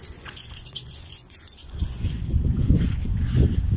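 Light metallic jingling of small metal pieces for the first couple of seconds, then a low rumble on the phone's microphone as it is moved.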